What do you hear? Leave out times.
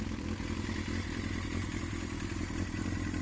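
Kawasaki ZX-9R's inline-four engine starting: a click.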